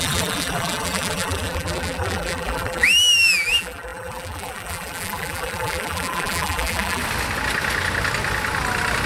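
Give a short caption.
Old tractors' diesel engines running as a line of vintage tractors drive past one after another.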